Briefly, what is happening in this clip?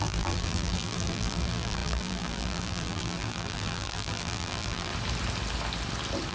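Battered cauliflower pakoda deep-frying in hot oil in a steel pot.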